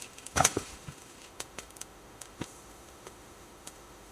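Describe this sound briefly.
Rounds of firewood knocking against wood as they are handled and tossed onto a pile: a few scattered knocks.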